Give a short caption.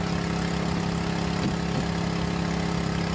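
Fishing boat's engine running steadily, a constant low drone, with faint knocks now and then.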